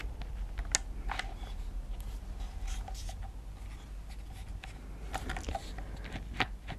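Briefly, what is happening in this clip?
Small alphabet stamps being handled in their wooden compartment box close to the microphone.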